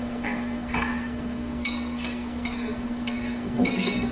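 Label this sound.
microwave oven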